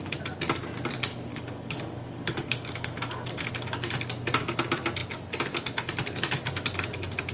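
Typing on a computer keyboard: faint, quick, irregular keystroke clicks with a few short pauses, as a chat message is typed out.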